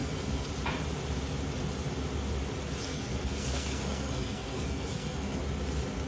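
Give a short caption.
Meat, onion and garlic sizzling in a wok on a gas hob, with a steady frying hiss and now and then a click of the wooden spatula against the pan.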